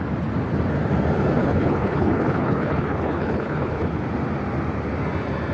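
Steady rushing noise of wind and surf on an open beach, swelling a little about two seconds in.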